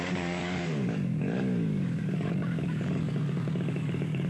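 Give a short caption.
Dirt bike engine revving hard as the bike struggles up a muddy climb.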